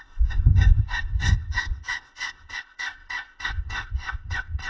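Turkey yelping: a long, even run of about sixteen yelps, about three a second, with a low rumble underneath in places.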